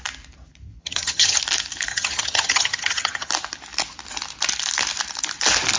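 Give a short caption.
Plastic wrapper of a Topps Chrome trading-card pack being crinkled and torn open along its crimped seal: a few faint rustles.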